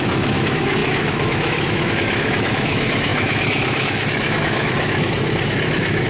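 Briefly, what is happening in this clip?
KAI CC 206 diesel-electric locomotive running under power as it passes, a steady deep engine drone.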